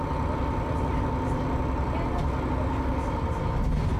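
A diesel city bus's engine and drivetrain running, heard inside the passenger saloon: a steady low drone with a thin whine on top, and two louder low surges near the end.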